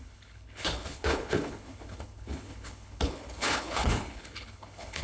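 Small white plastic parts being lifted out of packaging and set down: a few sharp knocks and clicks, the loudest about four seconds in, with light rustling between them.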